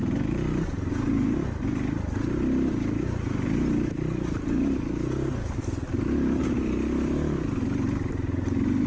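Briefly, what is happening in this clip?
Dirt bike engine running under changing throttle on an off-road ride, loud and continuous.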